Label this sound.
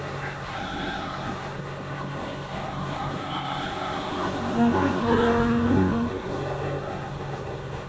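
motorcycle engine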